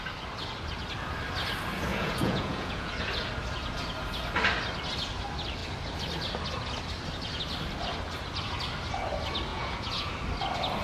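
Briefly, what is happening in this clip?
Outdoor bird chorus: many small birds chirping.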